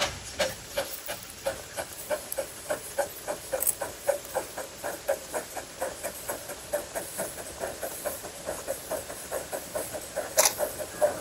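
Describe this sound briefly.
Sharp Stewart-built Darjeeling Himalayan Railway B-class saddle-tank steam locomotive chuffing, faint and distant.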